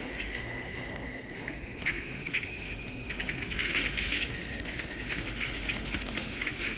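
Campfire of twigs and branches crackling, with scattered sharp pops that cluster about halfway through. Crickets chirp steadily behind it at about four chirps a second.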